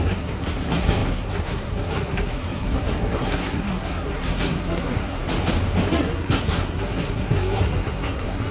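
R160B subway car running along the track, heard from inside the car: a steady low rumble from the wheels and running gear, broken by irregular sharp clacks from the wheels on the rails.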